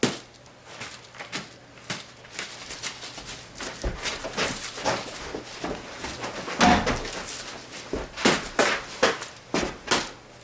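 Irregular knocks, thumps and rustling from a person moving about and scuffling in a small room, with one loud thump about six and a half seconds in and a quick run of knocks a couple of seconds later.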